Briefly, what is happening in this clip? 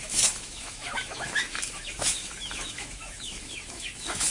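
A flock of Kerala country chickens (nadan kozhi) clucking.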